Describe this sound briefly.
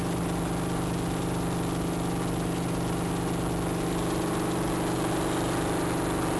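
Piston-engine helicopter in cruise heard from inside the cabin: the engine and rotor drone steadily and loudly.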